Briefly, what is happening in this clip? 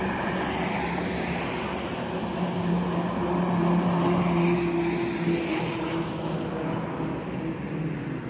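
Road vehicles passing on a highway, the sound swelling as each one comes and goes.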